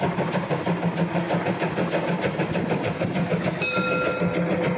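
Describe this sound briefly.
Narrow-gauge steam locomotive 99 1741-0, a Saxon VII K 2-10-2 tank engine, pulling away with its train.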